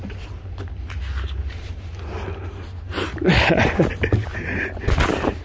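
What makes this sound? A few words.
dog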